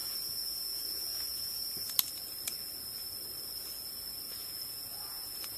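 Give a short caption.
Steady, high-pitched drone of insects in the forest, with several sharp clicks and scrapes from a small metal blade digging into the soil.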